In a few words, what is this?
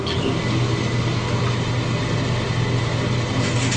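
bandsaw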